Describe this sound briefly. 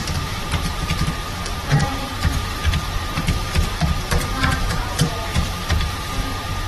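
Computer keyboard being typed on in irregular runs of keystrokes, with a faint steady high whine underneath.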